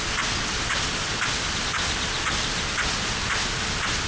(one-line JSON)
{"title": "Green Ln, Malton, UK - field irrigation system ..", "date": "2020-05-25 05:55:00", "description": "field irrigation system ... xlr SASS to Zoom F6 ... a Bauer SR 140 ultra sprinkler to Bauer Rainstart E irrigation system ... SASS on the ground ... the sprinkler system gradually gets pulled back to the unit so it is constantly moving ...", "latitude": "54.12", "longitude": "-0.56", "altitude": "95", "timezone": "Europe/London"}